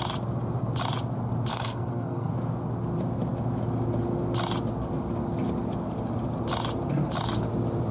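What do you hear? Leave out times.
Miniature live-steam locomotive running towards and past with its train.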